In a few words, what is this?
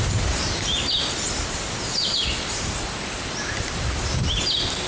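bird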